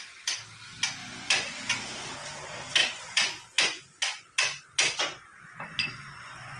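About a dozen sharp metal-on-metal taps at roughly two a second on a 16-valve double-overhead-cam cylinder head, stopping about four and a half seconds in, over a steady low hum.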